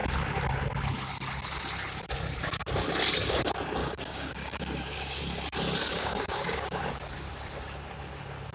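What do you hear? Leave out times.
Motorcycle engine running steadily while riding, under wind and road noise on the microphone.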